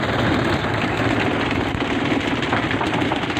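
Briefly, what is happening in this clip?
Fishing boat's engine running under a steady hiss of splashing water, with scattered knocks and taps.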